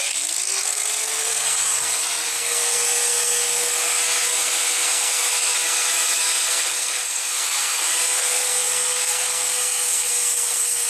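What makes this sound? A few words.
angle grinder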